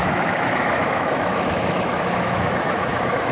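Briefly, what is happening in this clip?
John Deere 6120E tractor's four-cylinder diesel engine running steadily, its pitch shifting a little as it moves.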